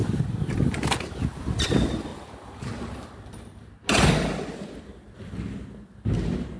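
Footsteps crunching on gravel as a phone is carried along, then two loud thumps inside a wooden yurt, the first a little past halfway and a smaller one near the end, the kind a door makes shutting.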